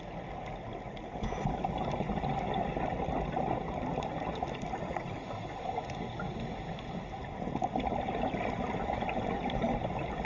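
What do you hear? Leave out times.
Underwater sound picked up by a dive camera.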